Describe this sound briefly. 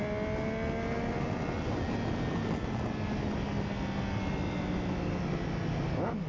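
Motorcycle engine running under load at highway speed.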